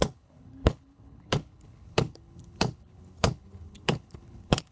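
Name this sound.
hatchet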